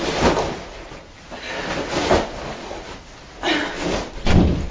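Pink fitness sandbag swung two-handed, its fabric and filler swishing and thudding with each swing: several irregular strokes, the loudest one near the end.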